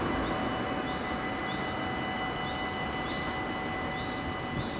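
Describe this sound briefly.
Dutch level-crossing bells ringing steadily while the barriers are down, awaiting a train.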